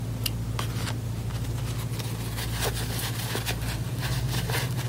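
Small embroidery scissors snipping a sewing thread, a sharp click about half a second in, followed from about two seconds in by soft, faint rustling of a cotton fabric pocket being turned inside out by hand, over a steady low hum.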